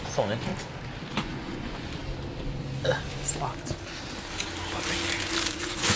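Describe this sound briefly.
A door being opened and walked through, with a few scattered knocks and clicks from door hardware and footsteps, and rustling of a jacket and packages over a steady background rumble.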